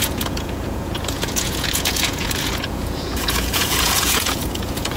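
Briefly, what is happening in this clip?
Paper sandwich wrapper crinkling in the hands in several short bursts, between mouthfuls of chewing, over a low steady hum.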